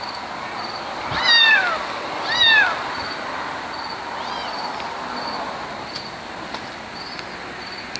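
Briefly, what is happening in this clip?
Tabby kitten meowing.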